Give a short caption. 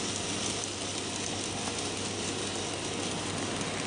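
KATO N-gauge model train running on the layout track: a steady rushing rattle of small metal wheels on rail and the motor's hum.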